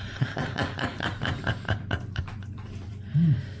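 A man chewing a mouthful of cheeseburger: a quick run of light mouth clicks that fades away over about two seconds, then a short hummed 'mm'.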